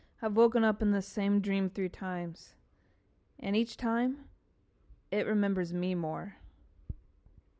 Speech > Solo speech
“Dream Loop” (surreal / sci-fi / subconscious)
A haunting, dreamy script exploring lucid dreams or looping time with a sinister twist.
dream, loop, Script, surreal